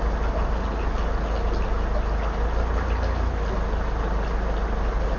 Ein Tag an meinem Fenster - 2020-03-25
Baden-Württemberg, Deutschland